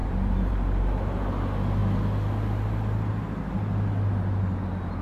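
A steady low engine hum, swelling and easing slightly, over an even background hiss.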